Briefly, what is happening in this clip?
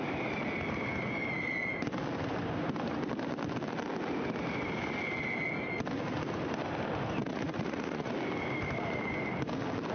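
Aerial fireworks display: a dense, steady crackling and popping of shell bursts and crackling stars.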